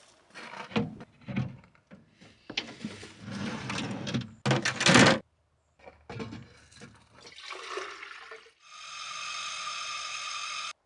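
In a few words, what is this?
camp kitchen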